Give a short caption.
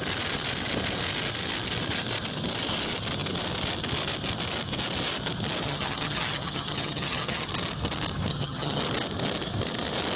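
Steady rush of wind buffeting the microphone along with tyre and road noise from a car travelling at freeway speed, heard from inside the car.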